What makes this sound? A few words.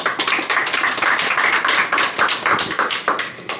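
clapping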